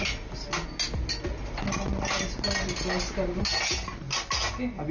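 Stainless steel tumblers, glasses and ceramic cups clinking against one another as they are arranged in a dishwasher's top rack: irregular sharp clinks, loudest in clusters around the middle and near the end.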